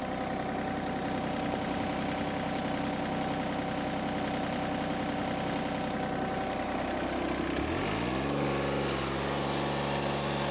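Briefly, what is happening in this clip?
Yanmar 3TNE82A three-cylinder diesel engine of a John Deere 3215B fairway mower starting up: a couple of short high beeps.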